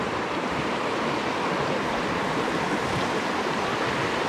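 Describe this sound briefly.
Steady rushing of a small river rapids running high.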